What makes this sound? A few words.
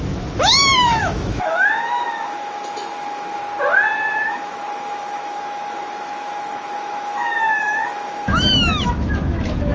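cat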